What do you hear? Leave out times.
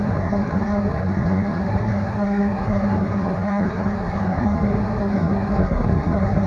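Drone motors and propellers running with a steady, loud buzz as it hovers, picked up by the camera mounted on the drone itself.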